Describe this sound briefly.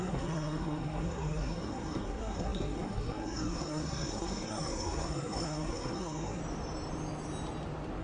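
CRRC metro train pulling into an underground station and slowing to a stop: a steady rumble of the cars, with thin high squeals as it slows.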